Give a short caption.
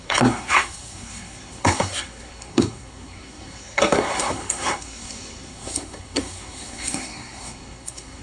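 Small objects being picked up and set down on a hard surface: a few separate knocks and clinks.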